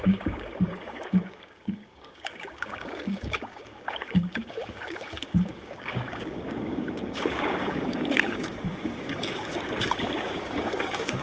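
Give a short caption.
Sea kayak paddling on choppy water: paddle blades dipping and splashing, water washing along the hull.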